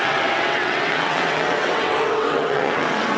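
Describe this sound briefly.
Several dirt-track Sportsman race car engines running together at racing speed as the pack laps the oval. Their pitches rise and fall as the cars go through the turns.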